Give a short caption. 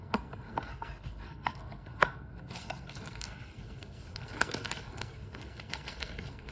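Tissue paper rustling and crinkling as it is unfolded in a gift box, in several stretches.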